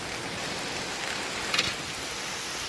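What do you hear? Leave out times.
Heavy rain pouring down in a steady, dense hiss, with a few sharp drop clicks.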